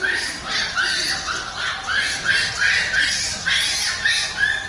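Mini pigs squealing: short, harsh, high squeals repeated about two to three times a second.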